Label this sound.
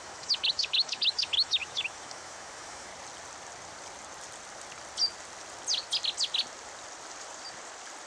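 river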